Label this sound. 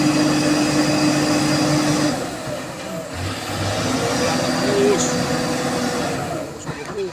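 truck engine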